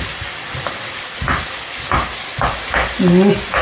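Chopped onions sizzling gently in a little oil in a stone-coated frying pan, stirred with a wooden spoon that knocks against the pan several times in the second half.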